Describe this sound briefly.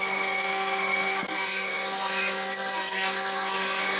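Band saw running, its blade cutting a curve through a thick wooden board: a steady motor hum under a cutting hiss that swells and fades several times as the board is fed and turned.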